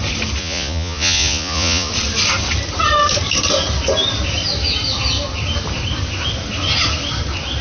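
A cat chewing food, with a few short animal calls between about two and a half and four and a half seconds in, over a low steady rumble.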